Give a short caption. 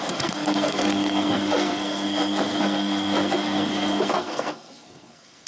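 Beko front-loading washing machine tumbling laundry during its third rinse.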